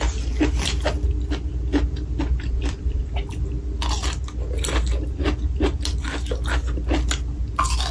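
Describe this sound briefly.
Close-up chewing and crunching of crisp vegetables, with many small crunches.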